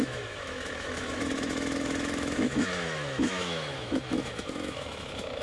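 Dirt bike engine revving, with a few short sharp blips, then winding down in pitch about three seconds in as the rider brakes hard for a stoppie.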